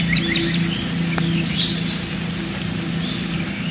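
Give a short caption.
Woodland ambience: birds chirping with the odd rapid trill, over a steady low hum and a light hiss.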